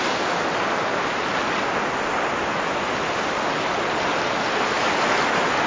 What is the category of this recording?
Soundscapes > Nature